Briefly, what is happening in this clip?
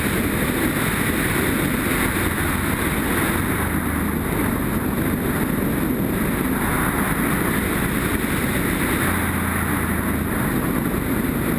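A Yamaha Ténéré motorcycle riding at steady speed, recorded from a helmet-mounted camera: wind rushing over the microphone over the low drone of the engine.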